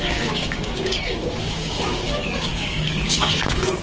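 Birds calling: low drawn-out cooing with faint high chirps, and one sharp click near the end.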